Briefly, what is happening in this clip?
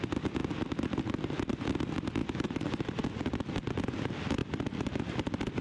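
Daytime fireworks display: a loud, unbroken barrage of rapid pops and crackles from fireworks launched from the ground, over a steady low rumble.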